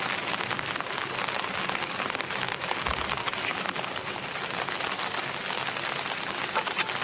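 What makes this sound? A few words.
rain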